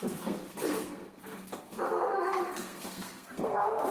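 Two domestic cats fighting: scuffling, then loud screeching yowls, one about halfway through and another near the end.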